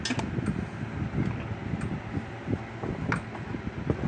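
Red plastic case of a fence charger handled and turned over on a workbench: scattered light knocks and clicks over a steady low background noise.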